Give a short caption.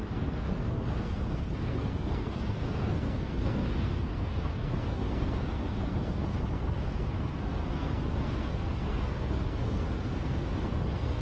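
Steady wind noise buffeting the microphone over the low rumble of a moving car's road and engine noise, with no change in level throughout.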